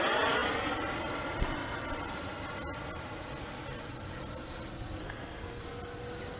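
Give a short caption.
E-flite Viper 90mm electric ducted-fan jet flying, its fan whine faint while it is far off.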